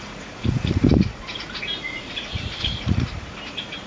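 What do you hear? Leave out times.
Male American bittern giving its low, gulping pumping display call ("onk-a-chunk"), as short deep pulses in small groups.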